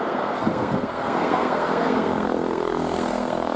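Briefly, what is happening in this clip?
Jet engines of an Airbus A330-300 (Rolls-Royce Trent 700s) as the airliner passes low overhead on final approach and lands, a loud roar with tones that slide down in pitch as it goes by.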